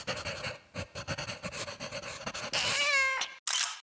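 Domestic cat meowing: one drawn-out, slightly falling meow near the end, after a run of soft irregular clicks. A short, sharp burst of noise follows just after the meow and is the loudest sound.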